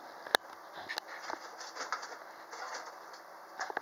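Rustling and handling noise as things are moved about and the handheld camera is jostled, with scattered light clicks and knocks and one sharp knock about half a second in.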